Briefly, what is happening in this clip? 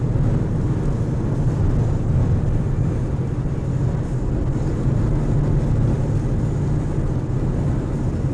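Car driving on a highway, heard from inside the cabin: a steady low rumble of engine and tyres.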